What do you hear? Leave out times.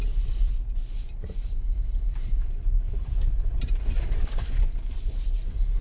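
Steady low rumble of a 4x4 crawling along a dirt off-road trail, heard from inside the cab, with scattered clicks and rattles of loose things jostling.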